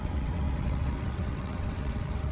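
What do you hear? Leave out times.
2015 Dodge Durango Limited's engine idling in Park, heard from inside the cabin as a steady low hum.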